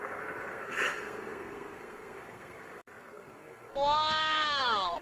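Yamaha Mio i 125 scooter in traffic: steady engine and road noise. Near the end comes a loud, high call that slides down in pitch for about a second.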